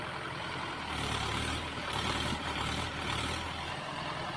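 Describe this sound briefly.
A tractor's diesel engine running steadily, its wheels mired in deep mud.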